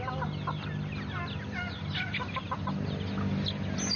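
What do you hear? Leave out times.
A flock of young chickens clucking and chirping in short, overlapping calls as they crowd in to feed.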